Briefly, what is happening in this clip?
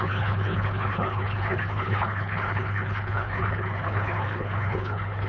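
Water churning and bubbling steadily in a tank of young koi, stirred by an aerator or inflow, over a steady low hum.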